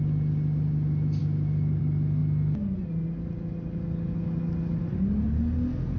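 A bus's diesel engine heard from inside the saloon, idling steadily, with a click and a shift in tone about two and a half seconds in, then rising in pitch as the bus pulls away from about four and a half seconds in.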